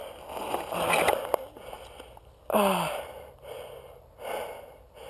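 A mountain biker breathing hard, with a short groan falling in pitch about two and a half seconds in. He is out of breath and hurting after a crash in which he struck his elbow.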